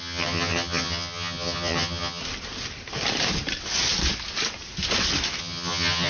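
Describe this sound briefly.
Rummaging through trash in a dumpster: rustling with repeated knocks and clatters of things being shifted and dropped.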